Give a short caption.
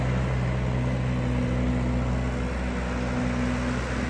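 John Deere 2640 tractor's four-cylinder diesel engine running at a steady speed while the tractor is driven, an even drone that hardly changes pitch. The engine is freshly cold-started without ether, and the owner says it has no blow-by.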